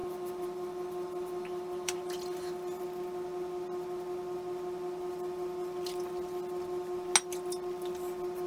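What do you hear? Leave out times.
A steady humming tone with a few overtones, under the faint scratching of a Fine Superlight plastic slant safety razor cutting stubble on an against-the-grain pass.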